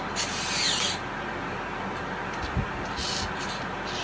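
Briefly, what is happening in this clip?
Servo motors in a 3D-printed robotic hand whirring in short bursts as the fingers curl closed.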